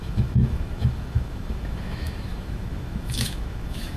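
Masking tape being peeled off the edge of a freshly painted brake disc while the paint is still tacky: soft handling knocks, then a short crisp rip of tape about three and a half seconds in.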